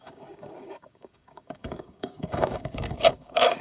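Cardboard toy box being handled and turned over by hand, with short scrapes and taps against the hands and table. It is quiet at first and gets busier and louder in the second half.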